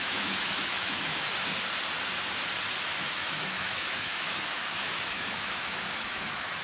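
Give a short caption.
Model train rolling along the layout track: a steady whirring hiss of small wheels on metal rails and the locomotive's electric motor.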